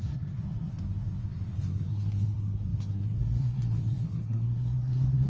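Off-road SUV engine running low and steady at crawl speed, getting louder about three seconds in as throttle is added to ease the truck forward over rocks.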